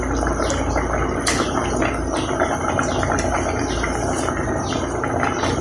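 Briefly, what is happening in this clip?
Vegetables simmering in water in an open aluminium pressure-cooker pot on a gas burner.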